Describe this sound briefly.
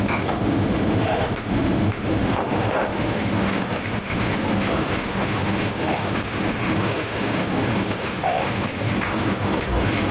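Metal spoon stirring rock-samphire risotto in a stainless steel saucepan, with many quick clinks and scrapes against the pan over a steady sizzle.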